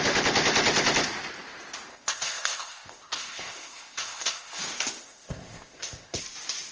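Rapid machine-gun fire: a loud burst of about ten shots a second lasting roughly a second and a half, then scattered single sharp shots through the rest.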